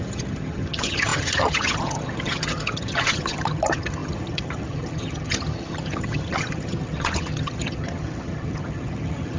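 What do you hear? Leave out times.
Hands sloshing and splashing in shallow muddy water, in irregular bursts of splashes and squelches, over a faint steady low hum.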